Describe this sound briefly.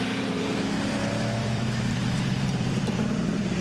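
Several off-road 4x4 truck engines running and revving, their pitch rising and falling as the trucks drive past on a dirt track.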